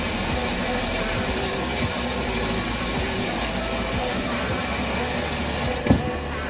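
Metal-cutting band saw running and sawing through a thick steel block, a steady machine drone with a high hiss of the blade in the cut. A single knock near the end, after which the high hiss falls away.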